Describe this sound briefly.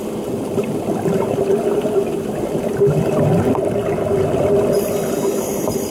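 Underwater sound of a scuba diver breathing.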